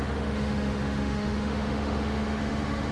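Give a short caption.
Large diesel engine of heavy equipment running steadily and loudly close by.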